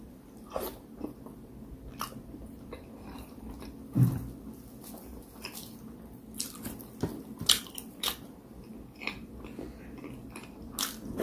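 Close-miked chewing and mouth sounds of a man eating braised pork leg with his fingers: scattered wet clicks and smacks, with a low thump about four seconds in and a louder burst near the end.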